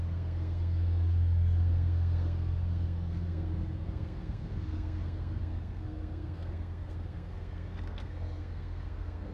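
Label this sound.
engine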